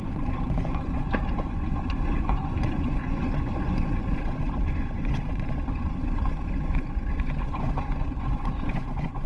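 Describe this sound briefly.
Steady low rumble of wind buffeting an action camera's microphone while cycling, with bicycle tyres rolling over a gravel path and scattered small knocks from bumps.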